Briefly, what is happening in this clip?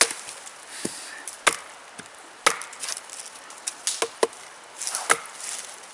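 Batoning.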